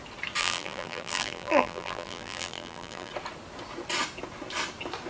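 A wine taster slurping a mouthful of white wine, drawing air through it in several short hissing slurps, with a brief 'mm' about one and a half seconds in.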